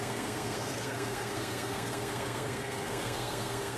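Steady mechanical hum with a constant low tone, level throughout.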